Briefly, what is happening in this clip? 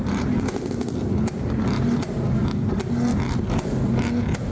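Modified cars' engines held on two-step launch-control rev limiters, a loud rapid crackle of exhaust pops and bangs over the running engines.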